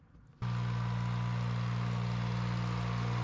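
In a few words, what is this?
tractor engine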